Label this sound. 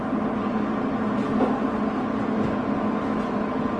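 welder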